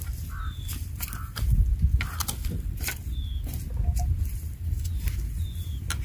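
A metal spoon clicking and tapping against a clay pot while foam is skimmed off boiling chicken broth, over a steady low rumble. A few short falling bird chirps come through several times.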